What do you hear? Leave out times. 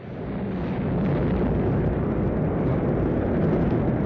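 Rocket launch roar.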